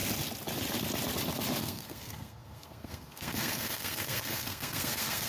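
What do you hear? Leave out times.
Windmill palm fronds rustling with many sharp ticks as a hand shakes and knocks wet snow off them.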